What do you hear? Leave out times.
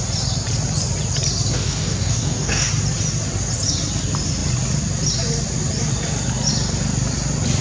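Outdoor ambience: a steady low rumble and a steady high hiss.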